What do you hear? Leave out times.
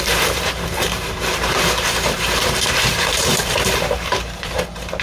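Bubble wrap and packing being rustled and pulled away as a boxed figure is unwrapped.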